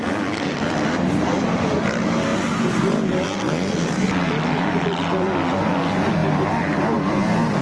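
MX2 motocross bike engines running hard on the track, their pitch rising and falling with throttle and gear changes.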